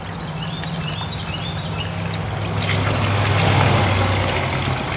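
Spring water pouring in a steady jet from a spout and splashing into the stone-lined pool below. A low steady hum runs underneath, and the whole sound swells a little about three to four seconds in.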